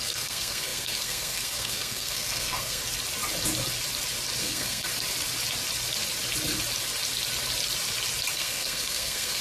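Blackened steaks frying in butter in a pan: a steady sizzle scattered with small pops and crackles.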